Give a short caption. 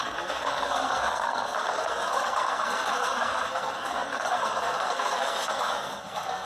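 Plastic toy truck dragged on a string.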